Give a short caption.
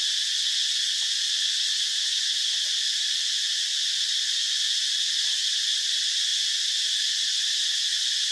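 Dense, steady chorus of insects: a continuous high buzzing that never breaks or changes in loudness.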